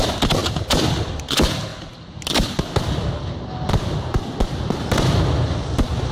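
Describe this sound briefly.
Aerial firework shells bursting overhead: about a dozen sharp bangs at irregular intervals, several in quick clusters.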